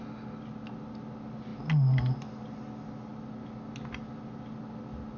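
A few scattered computer mouse and keyboard clicks over a faint steady hum. About one and a half seconds in comes a short, half-second vocal sound from a person.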